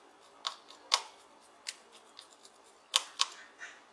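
Sharp plastic clicks and taps as a small Zebronics Bluetooth speaker's casing and rubber base pad are pressed and handled with the fingers, about five distinct clicks spread out irregularly.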